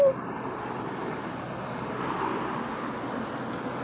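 Steady outdoor background noise, a low hum under an even hiss, after a brief vocal exclamation at the very start.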